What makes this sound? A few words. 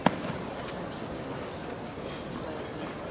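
tennis ball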